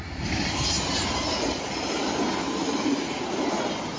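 A VIA Rail passenger train's cars rolling past on the rails, with a loud, steady rumble and rush of wheels on track.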